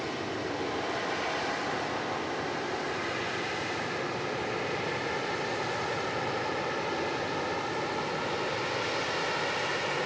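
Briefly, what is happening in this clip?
AV-8B Harrier II's Pegasus vectored-thrust turbofan running steadily in a low hover. A loud, unbroken jet noise carries a whine of several tones that waver slightly in pitch.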